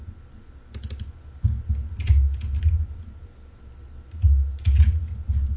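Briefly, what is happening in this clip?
Computer keyboard being typed on in irregular bursts: sharp key clicks with dull low thumps from the keystrokes, under a faint steady high tone.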